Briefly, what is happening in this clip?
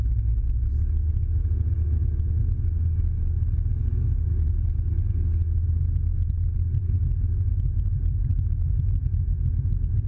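Steady low drone of a Mazda6's engine and tyres heard from inside the cabin while driving, with the engine note drifting slightly up and down in pitch.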